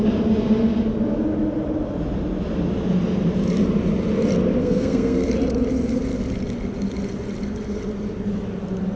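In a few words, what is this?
engine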